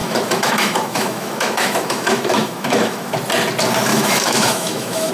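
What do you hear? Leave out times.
HP DeskJet F2280 inkjet all-in-one printer starting a print job, its paper-feed mechanism clicking and whirring in short, irregular spells.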